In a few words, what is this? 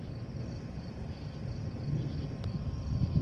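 cricket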